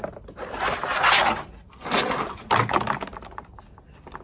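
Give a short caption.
Large moulded plastic panels of a garden storage box being handled: hollow plastic knocks and clatters.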